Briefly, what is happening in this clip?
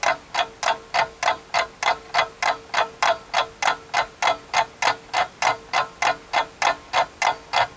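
A clock ticking at a fast, even rate, each tick a sharp click.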